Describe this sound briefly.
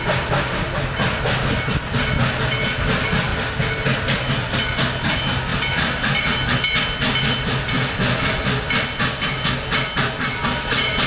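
Western Maryland Scenic Railroad No. 1309, a Baldwin 2-6-6-2 articulated steam locomotive, approaching under power: rapid, steady exhaust chuffs over hissing steam, growing louder as it draws near.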